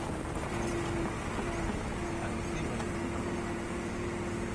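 A vehicle's engine running steadily as it drives along, a steady hum over a low rumble.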